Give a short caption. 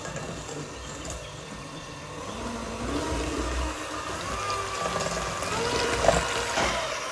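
Electric mixer whisking eggs and sugar for a génoise sponge batter until it doubles in volume: a steady whirring that grows a little louder.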